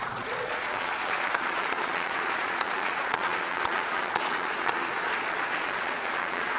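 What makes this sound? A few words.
applause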